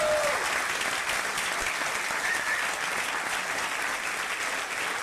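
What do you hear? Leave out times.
Audience clapping and cheering.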